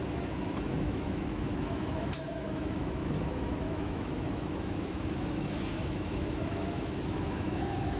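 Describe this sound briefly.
Steady mechanical hum and rushing noise of running machinery or ventilation.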